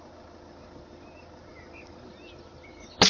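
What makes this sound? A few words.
rifle shot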